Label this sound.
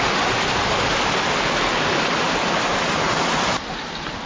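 stream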